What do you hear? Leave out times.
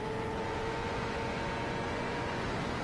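Sportbike engine running at road speed under steady wind rush, its pitch creeping slowly upward.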